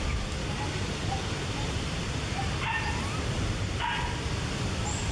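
Two short, high-pitched animal calls about a second apart, over a steady low rumble.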